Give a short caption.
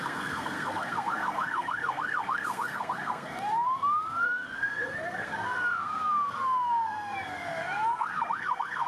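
Fire truck siren switching back and forth between a fast warbling yelp and a slow wail that rises and falls.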